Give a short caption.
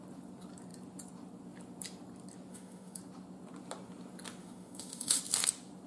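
Eating sounds: soft chewing and scattered mouth clicks.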